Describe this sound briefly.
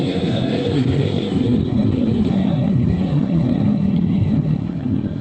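Onboard sound of a trail motorcycle's engine riding a rough dirt track, its pitch rising and falling with the throttle.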